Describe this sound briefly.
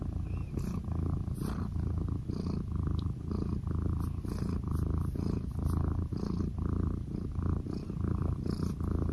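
Domestic cat purring steadily and close up, a low continuous rumble with a fast flutter, while it is stroked under the chin.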